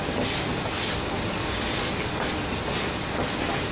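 A black drawing stick scraping across large paper on an easel in a run of short scratchy strokes, with one longer stroke about halfway through.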